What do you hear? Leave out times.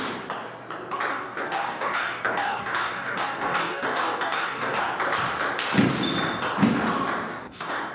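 Table tennis ball hit back and forth in a long rally.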